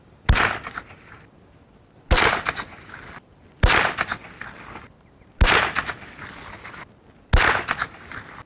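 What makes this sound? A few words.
rifle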